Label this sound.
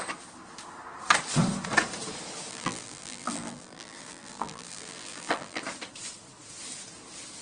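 wood knocks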